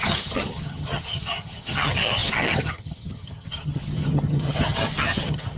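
Dogs playing excitedly in snow, making dog noises in short, irregular bursts.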